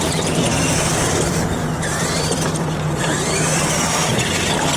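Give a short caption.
Radio-controlled monster trucks driving and revving over turf and ramps, their motors and gears whining up and down in pitch.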